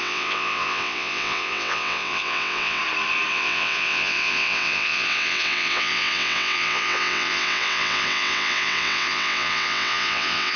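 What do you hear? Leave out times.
Motorboat engine running steadily at speed, a constant drone with water and wind rushing past, and a few short knocks now and then.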